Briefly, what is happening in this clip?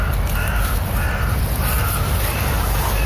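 A bird calling.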